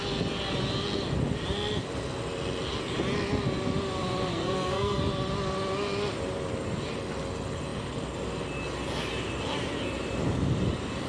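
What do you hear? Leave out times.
Logging truck's engine running as the truck drives slowly with its empty log trailer.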